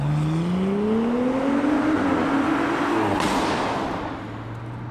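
2021 Audi SQ5's turbocharged 3.0-litre V6 accelerating hard away from a stop, its exhaust note rising steadily in pitch for about three seconds. A sharp crack comes at the upshift, then the engine drops to a lower steady note that fades as the car pulls away.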